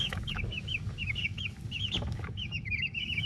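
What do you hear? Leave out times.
A brood of week-old Cornish cross broiler chicks peeping continuously, many short high peeps overlapping, over a steady low rumble with a few knocks.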